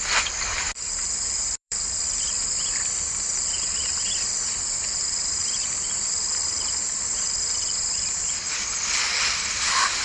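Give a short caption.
Insects chirring in a steady, continuous high-pitched drone.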